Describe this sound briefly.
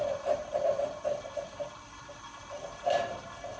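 Paintbrush strokes scraping over the ribbed side of a metal tin can, an irregular scratchy rasping in two long runs.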